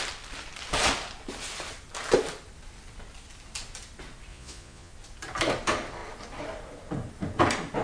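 Handling a new Moen kitchen faucet: plastic wrapping rustles at first, then a run of knocks and clacks as the faucet body and its braided supply hoses are moved about and lowered into the stainless sink's mounting hole. The loudest is a sharp click about three and a half seconds in.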